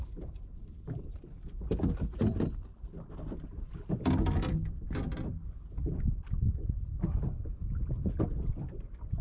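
Wind rumbling on the microphone on an open boat, with a few sharp knocks about one and a half seconds in and a louder rattling clatter a little later as a landed fish is worked out of a landing net on the deck.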